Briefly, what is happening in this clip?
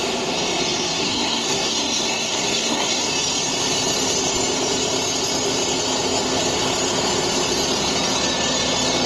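Electric concrete groove-cutting machine running, its water-fed blade grinding a groove into a concrete floor: a steady, even, high-pitched hiss and whine.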